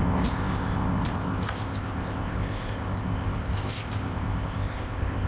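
Steady low rush of river water flowing through a culvert, with a few faint clicks.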